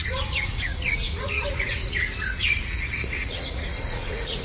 Early in the morning next to the road, Insects, Chicken cry, Facing the reservoir, Dog sounds, A variety of birds call, traffic sound, Binaural recordings, Sony PCM D100+ Soundman OKM II
Miaoli County, Taiwan, 19 September 2017